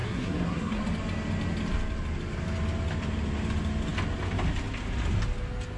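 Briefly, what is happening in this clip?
Feller buncher's engine running steadily under load, heard from inside the cab, as its disc-saw felling head works, with a few short knocks.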